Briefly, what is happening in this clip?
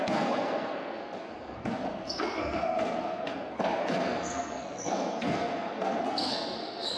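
Racquetball play.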